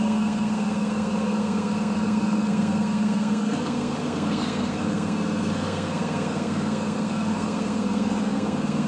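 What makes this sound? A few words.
riding mower engine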